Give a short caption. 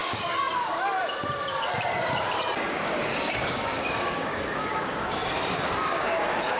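Basketball bouncing on a hardwood gym floor, several separate bounces, with people's voices in the gym around it.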